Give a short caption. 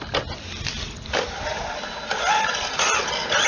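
Electric motor of a 1/10-scale Tamiya Blitzer Beetle RC buggy whining under throttle.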